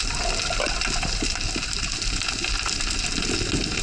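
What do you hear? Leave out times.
Ambient sea noise recorded underwater.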